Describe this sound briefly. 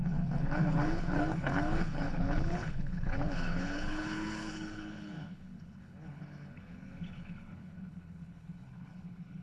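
Nissan Laurel (C35) drift car's engine running under way, its revs rising and falling over a heavy rumble.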